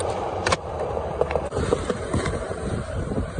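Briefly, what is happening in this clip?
Skateboard wheels rolling on rough concrete, with repeated sharp clacks as the tail pops, the deck scraping as it slides on a concrete ledge in noseslides, and the board and wheels slapping down on landings, over several attempts.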